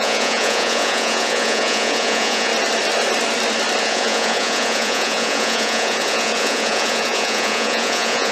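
Electric stand mixer running steadily, its motor humming as the beaters whip the coconut ice cream mixture. Near the end it is switched off and the motor winds down.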